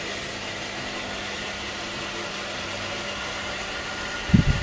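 Steady background hum in a shop, with a faint high steady whine over it. Near the end come a few low, muffled thumps.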